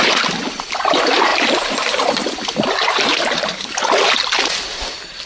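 Footsteps wading through a shallow stream, with irregular splashing and sloshing of water; the loudest splashes come near the start and about four seconds in, and it quietens near the end.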